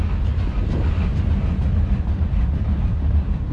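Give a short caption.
CSX freight train's boxcars and covered hopper cars rolling past close by: a steady heavy rumble of steel wheels on rail.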